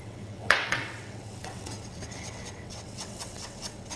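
Metal spoon rubbing and scraping purple colouring through a small metal mesh sieve, with one sharp tap under a second in and then a run of light scratchy ticks.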